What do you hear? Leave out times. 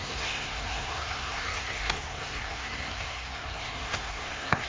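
Chicken pieces sizzling in hot browned sugar and oil in a nonstick frying pan, the first step of Jamaican stew chicken. A spatula turning the pieces makes a few light clicks and scrapes over the steady sizzle.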